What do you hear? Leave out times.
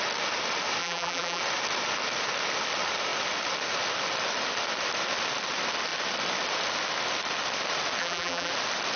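Steady rushing hiss of a flooded creek in spate, mixed with heavy rain falling.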